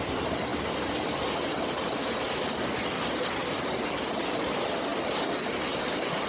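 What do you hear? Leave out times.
A diesel-electric freight locomotive approaches and passes close by.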